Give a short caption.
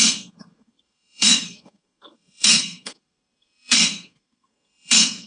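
Hardened steel ball bearing, about 30 mm, bouncing on the face of a 6150 cast steel anvil.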